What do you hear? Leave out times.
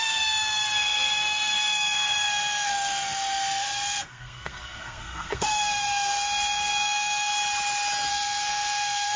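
Power ratchet running freely with a steady whine over a hiss, taking off the battery hardware.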